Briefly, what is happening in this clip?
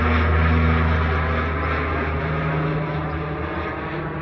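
de Havilland Canada DHC-6 Twin Otter's twin Pratt & Whitney PT6A turboprops droning as the plane climbs out and passes overhead.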